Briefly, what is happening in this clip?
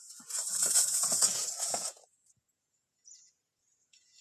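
Stainless steel bowl knocking on a cement floor.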